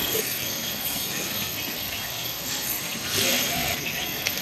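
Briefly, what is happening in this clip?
Tropical forest ambience: a steady high-pitched insect drone.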